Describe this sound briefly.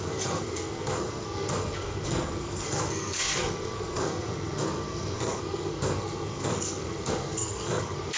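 Cordless drill-driver run in short bursts, driving screws out of and back into a wooden ceiling beam.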